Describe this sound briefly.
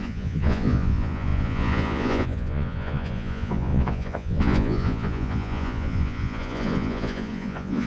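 Mountain bike riding down a rough, dusty downhill trail: tyres scrabbling and sliding over loose dirt and rocks, with the bike rattling and knocking over the bumps.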